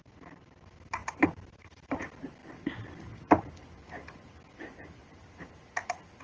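Scattered, irregular clicks and taps from a computer keyboard and mouse being used.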